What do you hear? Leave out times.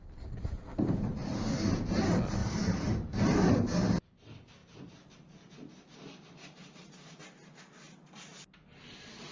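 Hand strokes of an auto body putty file scraping and shaving cured epoxy along a plywood boat's sheer edge.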